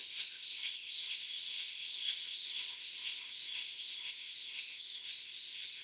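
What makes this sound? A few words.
wind-up toy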